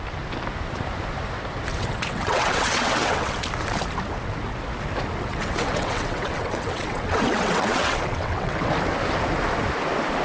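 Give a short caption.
Sea waves washing and surging over rocks in a sea cave, swelling and ebbing several times, with two short sharp clicks along the way.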